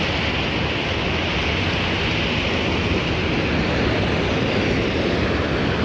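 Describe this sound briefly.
Sea surf washing up and breaking on a sand beach.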